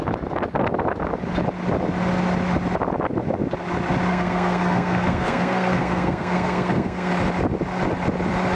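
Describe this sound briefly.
Semi tractor's diesel engine running steadily while the hydraulic gooseneck of a detachable lowboy trailer is being worked. A steady hum comes and goes several times over the engine noise.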